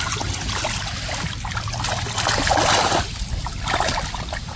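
Water trickling and sloshing around people wading in a pond with a fishing net, with scattered small splashes and clicks.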